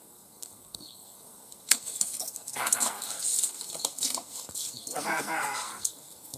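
A single sharp knock about two seconds in, then people's voices in short stretches, ending in laughter.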